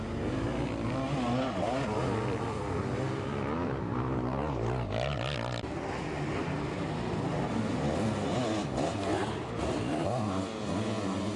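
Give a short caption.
Racing sidecar motocross outfits' engines revving hard, their pitch rising and falling as they accelerate and brake through the corners, with more than one outfit running at a time.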